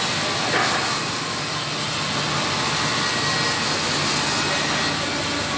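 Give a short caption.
Woodmaster CNC contour band saw running, a steady machine drone and hiss.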